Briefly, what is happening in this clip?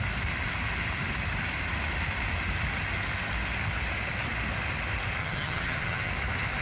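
Pond fountains spraying.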